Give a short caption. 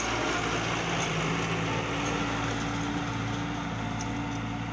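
Four-wheel-drive tractor's diesel engine running steadily under load while it pulls a disc harrow through a ploughed field.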